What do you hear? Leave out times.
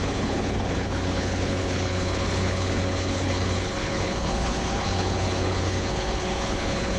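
Light helicopter's engine and rotor running steadily in flight, heard from inside the cabin as a loud, even drone with steady whining tones.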